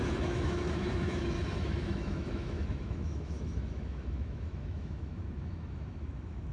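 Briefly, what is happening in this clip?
Boxcars of a freight train rolling over the crossing, with a steady tone from the wheels.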